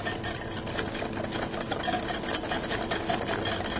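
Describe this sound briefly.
A wire whisk beating mayonnaise and tomato sauce together in a glass bowl.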